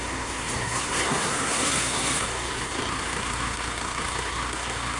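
Off-road 4x4's engine running steadily at low revs, with a louder rushing noise from about one to two and a half seconds in.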